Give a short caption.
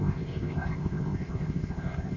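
Sport motorcycle engine idling loudly and steadily with an even, rapid pulse.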